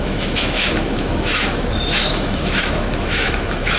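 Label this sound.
scuba regulator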